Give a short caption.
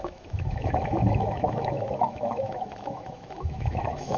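Scuba diver breathing underwater through a regulator: two long burbling bursts of exhaled bubbles, with short hissing inhalations between them.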